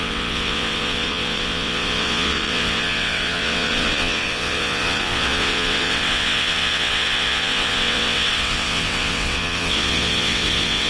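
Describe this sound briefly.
Yamaha YZ250 dirt bike engine heard from the rider's helmet, revving up and easing off again and again as it rides, under steady wind rush on the microphone.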